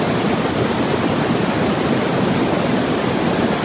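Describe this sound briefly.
A steady, even hiss with no changes or separate events.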